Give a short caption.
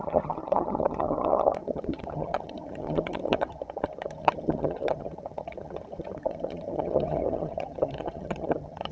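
Muffled underwater water noise from a camera in the sea: low sloshing and gurgling with scattered sharp clicks.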